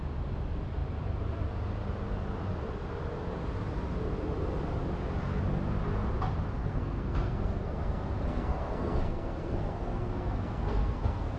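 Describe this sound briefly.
City street traffic: motor vehicle engines running and passing in a steady low rumble.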